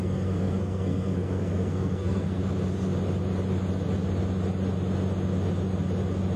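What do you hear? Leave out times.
Steady drone inside an airliner's cabin in flight: engine and airflow noise with a strong low hum.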